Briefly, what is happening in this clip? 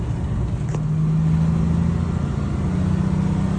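Truck engine running as it drives along a gravel road, heard from inside the cab, with tyre and road rumble underneath. The engine note shifts up and down between a few steady pitches as the load and gears change.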